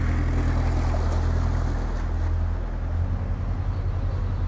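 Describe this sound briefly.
Narrowboat's diesel engine running steadily at cruising speed, a low hum.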